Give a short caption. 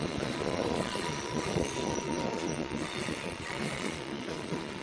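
Electric commuter trains of Seoul's Line 1 running past close by: a steady rumble of wheels on rails with thin, high wheel-squeal tones.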